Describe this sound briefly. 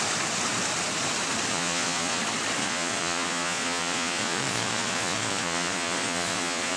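Shallow river water rushing steadily over rocks and boulders, a loud, even rush.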